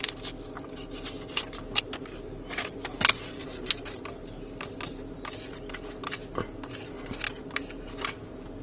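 A steady low hum inside a car cabin, with scattered light taps and clicks as hands handle small objects and touch the side window glass.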